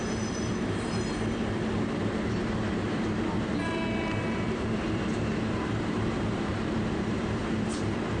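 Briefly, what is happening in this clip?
V/Line N class diesel-electric locomotive's engine idling steadily at a standstill, a loud even rumble with a strong hum.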